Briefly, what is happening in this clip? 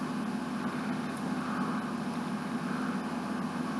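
Steady low mechanical hum, with a couple of faint clicks as small Lego bricks are handled and fitted together.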